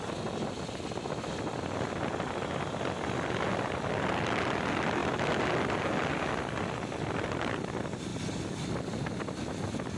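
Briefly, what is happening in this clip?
Wind rushing over the microphone on a moving motorcycle, mixed with the motorcycle's engine and road noise.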